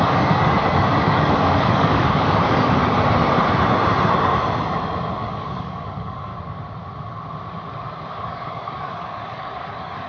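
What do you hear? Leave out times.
A passenger train hauled by a WAP-4 electric locomotive passes close by, its coaches rattling steadily over the rails.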